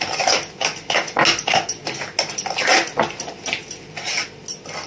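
A hand utensil beating a soft mixture of yogurt, ghee and sugar in a glass bowl: irregular scraping and tapping strokes, a few a second.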